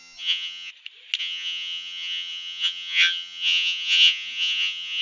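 Felt-tip marker scratching on paper, broken by a few sharp clicks and taps, the loudest about a second in, with short bursts of paper rustle in the second half as the sheet is handled.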